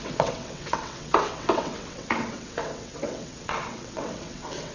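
A wooden stick scraping and stirring inside a brick stove in short, uneven strokes, roughly two a second.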